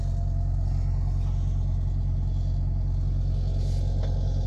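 Heavy-truck diesel engine idling steadily with a low, even hum; the engine is warm, having run for about 20 minutes.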